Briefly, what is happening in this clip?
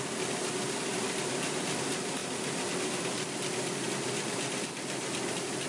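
Coffee-processing machinery running steadily: a motor-driven perforated metal sorting screen with coffee beans pouring onto it from a chute. A constant mechanical hum under the hiss and rattle of the beans.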